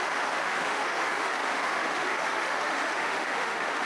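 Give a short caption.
Large audience applauding.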